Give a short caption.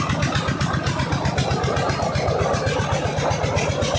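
Old stationary diesel engine running steadily with an even, rapid beat, driving a belt-driven tube-well pump. Water gushes from the pump's discharge pipe into a channel.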